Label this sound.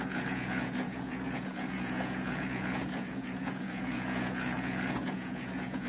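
concrete mixer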